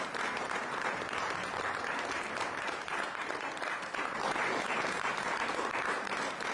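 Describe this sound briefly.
Concert audience applauding. The applause breaks out suddenly and holds steady and dense.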